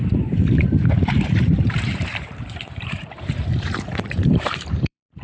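Wind buffeting the microphone, with the splashing steps of someone wading through shallow floodwater in flip-flops. The sound drops out briefly near the end.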